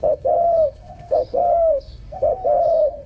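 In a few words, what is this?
dove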